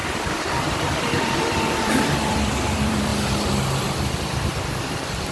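A motor vehicle's engine rumbling, low and steady, swelling a little in the middle as it passes.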